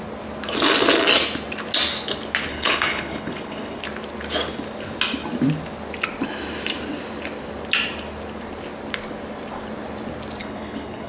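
Close-up eating and tableware sounds: a brief noisy mouth sound about half a second in, then several sharp clacks as a wooden spoon and braised chicken feet are handled in a ceramic bowl, with scattered small clicks after.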